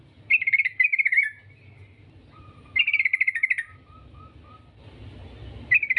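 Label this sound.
bulbul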